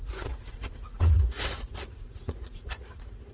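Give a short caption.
Handling a roll of FibaFuse drywall tape and pressing a strip onto a ceiling seam: scattered rustles and light clicks.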